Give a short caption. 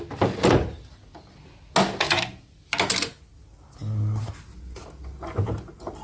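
Plastic clicks, knocks and scrapes from handling an embroidery machine's clear bobbin cover and the parts around its needle plate as the bobbin area is opened.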